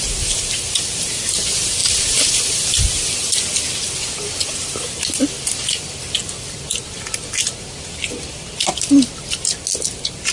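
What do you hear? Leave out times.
Close-up eating sounds: chewing and lip smacks, heard as many short, irregular sharp clicks, as people eat rice and crab with their hands.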